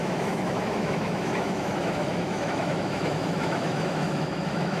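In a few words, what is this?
train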